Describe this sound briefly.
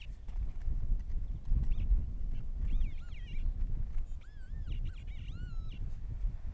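Wind rumbling steadily on the microphone in open country, with a few faint, short, high-pitched arching calls in the background.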